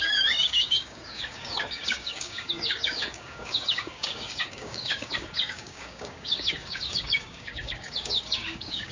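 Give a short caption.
Close-miked chewing and lip-smacking while eating stir-fried duck and rice: a continuous, irregular run of wet mouth clicks and smacks.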